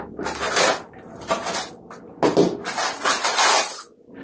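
Small cardboard box being cut open with a knife and its flaps pulled apart: a series of scraping, rustling bursts of cardboard handling.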